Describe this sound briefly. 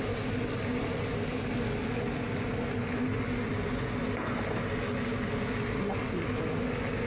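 Chicken pieces with sliced onion and bell peppers frying in a pan, a steady sizzle over a steady low hum.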